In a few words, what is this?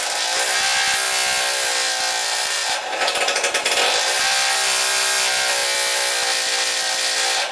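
motorcycle engine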